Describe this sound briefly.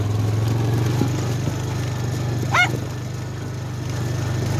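Four-wheeler (ATV) engine running steadily while riding.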